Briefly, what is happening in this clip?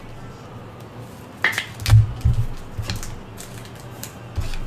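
Scattered clicks of a computer keyboard and mouse, with a dozen or so dull knocks on the desk at uneven intervals, over a faint steady hiss of rain.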